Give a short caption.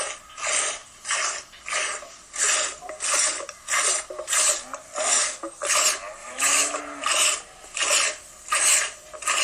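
Cow being milked by hand.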